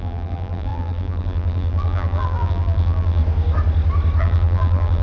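Low, rapidly pulsing throb of a diesel locomotive engine, growing louder as the train approaches.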